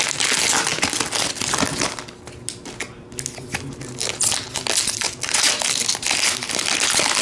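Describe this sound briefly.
Foil trading-card pack wrappers being crinkled and torn open by hand, in several long bouts of crackling with short pauses between them.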